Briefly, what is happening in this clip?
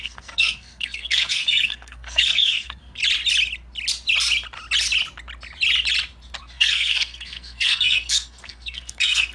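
Budgerigars chirping and chattering in quick clusters of short, high calls, one burst after another.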